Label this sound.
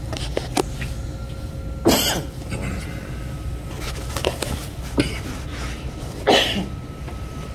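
cough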